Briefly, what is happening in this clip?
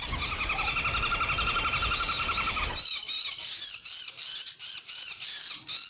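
Common flameback woodpecker calls played as a looped bird-lure recording.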